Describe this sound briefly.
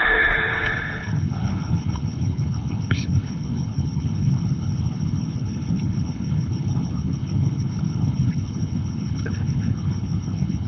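Insects trilling steadily and high-pitched, like crickets, over a low steady rumble.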